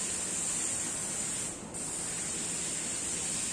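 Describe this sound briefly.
Airbrush hissing steadily as it sprays paint.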